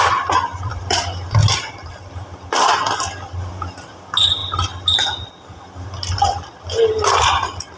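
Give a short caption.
Badminton rackets striking a shuttlecock in a rally.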